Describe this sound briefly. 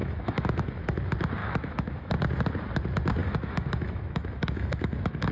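Aerial firework shells bursting in a dense, unbroken barrage.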